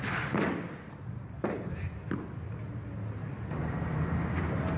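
Tennis ball knocks on a clay court: three separate sharp single hits in the first two and a half seconds, then the crack of the racket striking a serve near the end.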